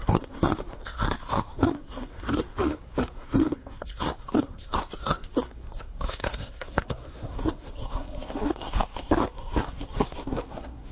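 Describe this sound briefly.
Frozen passion fruit ice being bitten and chewed: a continuous run of crisp crunches and crackles as the ice breaks between the teeth.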